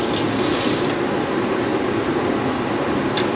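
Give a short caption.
Bread frying in ghee on a flat pan, a steady sizzle with a few light clicks of a metal spatula against the pan as the slice is lifted and turned.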